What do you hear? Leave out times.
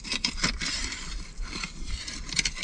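Metal crab hook worked into a mud crab's burrow under a rock ledge, scraping and clicking irregularly against rock and the crab's shell.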